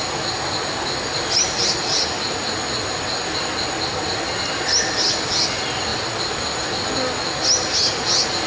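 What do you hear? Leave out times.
Insects trilling steadily, high-pitched.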